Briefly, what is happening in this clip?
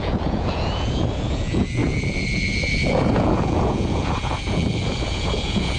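Electric fishing reel's motor winding in line.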